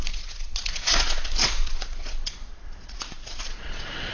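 An Upper Deck Marvel Beginnings trading card pack being torn open by hand, its wrapper crinkling in short irregular crackles, busiest from about one to two seconds in.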